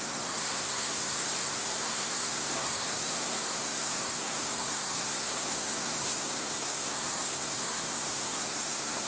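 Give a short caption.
Heavy rain pouring down with runoff water rushing along a flooded street: a loud, steady hiss that does not let up.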